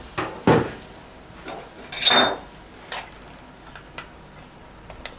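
A few faint light knocks and clicks: three in the first two and a half seconds, the last with a short metallic ring, then a couple of fainter ticks.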